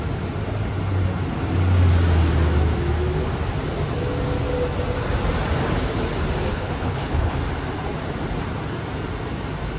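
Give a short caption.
Inside the cabin of a 2006 New Flyer electric trolleybus in service: steady road and rolling noise, with faint motor whine that rises and falls in pitch.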